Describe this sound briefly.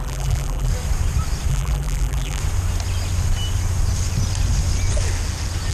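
Wind buffeting an outdoor camera microphone: an unsteady low rumble.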